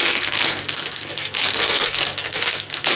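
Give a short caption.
Foil blind bag holding a mini figure crinkling steadily as it is handled and opened.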